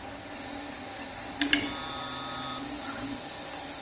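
3D printer at work printing its second layer: a steady hum of its fans and motors, two sharp clicks about one and a half seconds in, then a short, steady whine of several tones as the print head moves.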